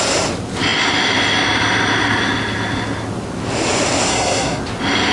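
A woman's slow, audible breathing: one long breath of about two and a half seconds, then two shorter ones.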